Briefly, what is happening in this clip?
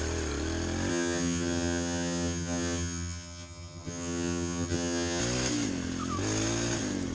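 Dirt bike engine being ridden hard, its pitch climbing and dropping again and again as it revs through the gears.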